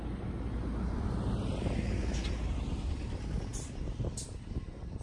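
Large tour coach driving past close by, its diesel engine and tyres rising to a peak about one to two seconds in and then fading as it moves away. A few short, sharp high clicks follow near the end.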